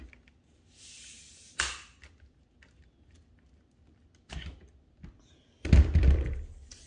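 Scattered knocks and thumps with a short hiss about half a second in. The loudest is a heavy low thump about five and a half seconds in, followed by a sharp click near the end.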